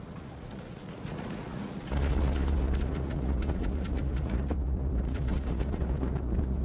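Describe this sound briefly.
Blizzard wind rushing in through an open outer door and buffeting the microphone.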